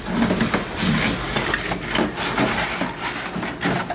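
Corrugated cardboard display trays being handled and fitted together: scraping, rustling and tapping of cardboard on cardboard, with one sharper knock a little before halfway through.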